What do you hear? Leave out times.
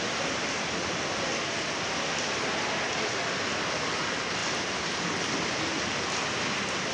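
Indian Railways freight train of covered box wagons rolling past close beside the platform, a loud, steady, even noise of wheels on rail with no distinct beat.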